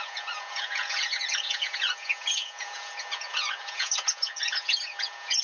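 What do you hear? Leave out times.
Cutlery clinking and scraping on plates in irregular clusters during a meal, over a faint steady hum.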